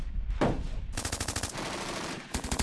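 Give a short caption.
Bulgarian MG1M (PKM-pattern) belt-fed machine gun in 7.62 NATO firing.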